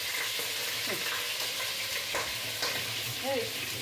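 Chunks of bone-in meat frying in hot oil in a pot, a steady sizzle as the meat cooks off its juices. Two sharp clicks come a little past halfway.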